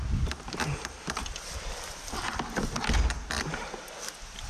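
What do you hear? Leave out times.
Clicking and rattling of a plastic door's lever handle and latch.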